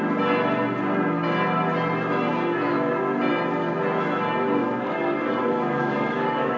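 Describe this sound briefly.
Several church bells ringing together in a full peal, a continuous clang of many overlapping tones: a test ringing of the bells as they go back into service.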